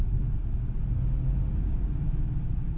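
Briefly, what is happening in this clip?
Tram running along the track, heard from the driver's cab: a steady low rumble with a faint motor tone that rises and falls in pitch as the speed changes.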